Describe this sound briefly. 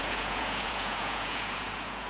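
A car driving past on a wet road.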